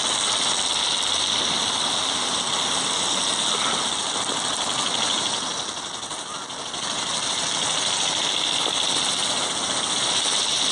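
GoGo Bird remote-control flapping-wing toy bird in flight, its small electric motor and gearbox giving a thin mechanical buzz. The buzz dips about halfway through, then swells again twice.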